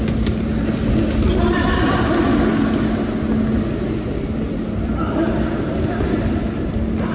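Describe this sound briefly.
Indoor sports-hall ambience: a steady low hum over a rumble.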